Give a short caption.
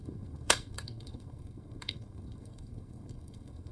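Birch logs burning in an open fireplace.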